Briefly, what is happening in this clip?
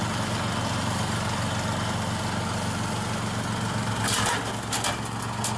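Lifan petrol engine of a walk-behind brush mower running steadily under load as the mower cuts through tall, thick grass.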